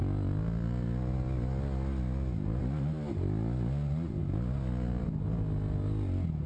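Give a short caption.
2006 Honda CRF 250X dirt bike's single-cylinder four-stroke engine revving under load on a trail climb, its pitch rising and falling over and over with the throttle.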